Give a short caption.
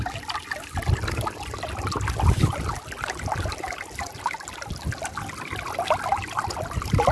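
Shallow stream trickling and babbling over stones and pebbles, a steady flickering water sound.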